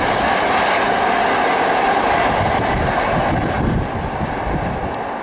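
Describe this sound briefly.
Long intermodal container freight train rolling past, its wagons rattling and clattering over the track, with a faint wheel squeal on the curve.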